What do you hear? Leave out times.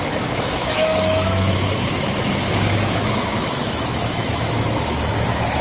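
Fire engine's diesel running as the truck moves slowly.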